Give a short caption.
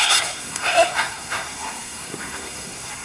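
A flock of flamingos honking.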